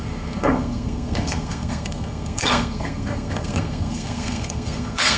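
Sharp small plastic clicks and taps as a phone's plastic bottom cover is set into the Xiaomi Mi8 Lite's frame and pressed into place. There are four, and the loudest is a snap near the end.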